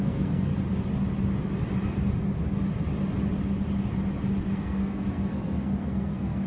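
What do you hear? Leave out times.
Cabin noise of a MAN Lion's City city bus: its engine runs with a steady low hum as the bus slows from moving in traffic to standing at idle.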